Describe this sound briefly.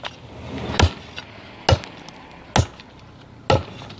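TOPS El Chete, a quarter-inch-thick 1095 high-carbon steel cleaver-style chopper, hacking into a log.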